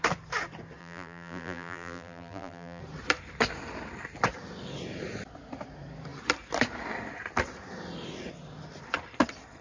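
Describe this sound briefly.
Skateboard wheels rolling on smooth concrete, broken by many sharp clacks of the board popping, landing and its trucks striking a ledge.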